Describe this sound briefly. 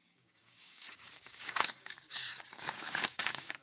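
Paper rustling and crinkling as a folded printed leaflet is opened out by hand.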